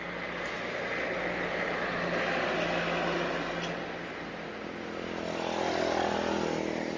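Motor vehicles passing on a road: an engine sound swells and fades twice, the second pass about five and a half seconds in carrying a clearer engine note.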